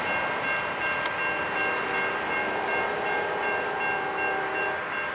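Rolling auto-rack freight cars clattering past and away on the rails while the grade-crossing signal bell keeps ringing. About one and a half seconds in, the distant lead locomotives sound a horn blast of about three seconds.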